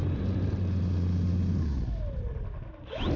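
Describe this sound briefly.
Radio-control model airplane's engine and propeller running, picked up by a camera on the plane and mixed with heavy wind rush in flight.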